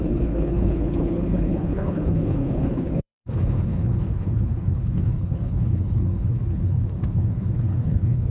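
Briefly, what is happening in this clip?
Steady low rumble and hum inside a parked airliner's cabin during boarding, with the air conditioning running, faint passenger chatter and a few small clicks.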